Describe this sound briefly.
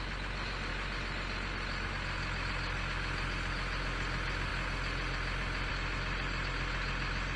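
Ford 6.6 L inline-six diesel engine of a 1989 F800 truck running steadily, with an even hum.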